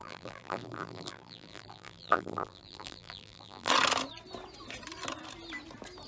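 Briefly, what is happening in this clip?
Chickens calling: many short, high, falling peeps repeating rapidly, with lower clucks in between.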